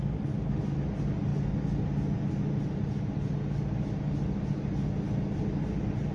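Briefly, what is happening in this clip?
Heavy truck's diesel engine running steadily at low speed, heard from inside the cab as a low drone.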